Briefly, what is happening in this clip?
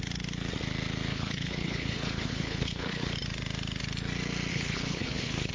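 Toolman LT5105 14-amp electric jackhammer running continuously, its chisel hammering into a rebar-reinforced concrete foundation. A portable generator engine runs under load beneath the hammering.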